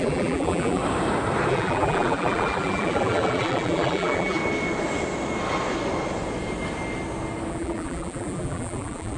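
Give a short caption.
Jet engines of a Boeing 777-200 airliner running at taxi power as it taxies past, with a steady hum and a faint high whine that slowly falls in pitch.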